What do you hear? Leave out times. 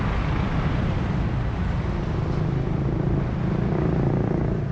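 City street traffic heard from a moving bicycle: a constant heavy low rumble of road and passing vehicles.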